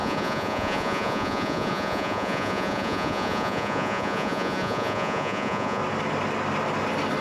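Large Binns & Berry lathe running steadily with half the crankcase of an Alvis radial aero engine spinning in its chuck: a continuous mechanical whirr and rattle as the crankcase face is machined flat.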